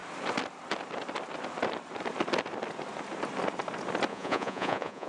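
Wind buffeting a microphone on a moving vehicle at road speed, an irregular gusting rush over the road and vehicle noise.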